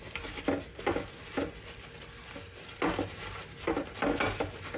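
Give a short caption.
A paper towel rustles and dabs on raw shell-on shrimp in a nonstick frying pan as they are patted dry. It makes a run of about ten short pats and crinkles.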